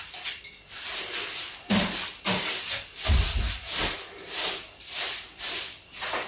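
Straw broom sweeping a tiled floor: soft brushing strokes, about two a second, with a couple of dull knocks in the middle. The strokes die away near the end.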